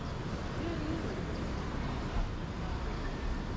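Steady traffic noise from the road beside the building, a continuous low rumble. A brief faint voice about half a second in.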